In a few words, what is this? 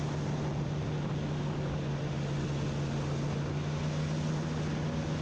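airboat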